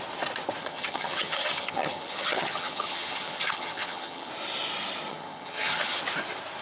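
Clicking and knocking of a 2017 Toyota RAV4's plastic lower dash trim panel as it is pulled away from below the steering column. There is a quick run of taps and clicks, with one sharper knock about two seconds in, and a single click near the end.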